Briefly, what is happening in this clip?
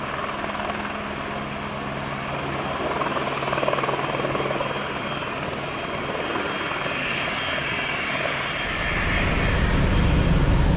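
Eurocopter AS350 Ecureuil (H125) helicopter's turbine and rotor noise. It is first heard from outside on approach.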